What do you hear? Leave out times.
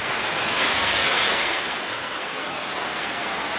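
Small waves breaking on the shore.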